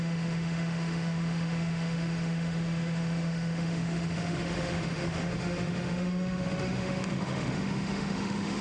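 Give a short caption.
Boeing 717's rear-mounted Rolls-Royce BR715 turbofan, heard from the cabin right beside it, running with a low hum.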